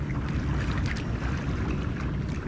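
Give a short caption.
Water and wind noise around a fishing kayak, over a steady low hum, with scattered light clicks.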